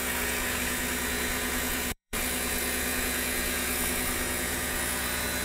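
A steady low machine hum with a faint hiss, as from the idle laser engraver setup and its mains power, broken by a brief total dropout a little over one and a half seconds in.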